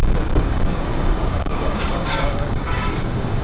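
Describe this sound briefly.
Loud wind rush and road noise from riding through city traffic.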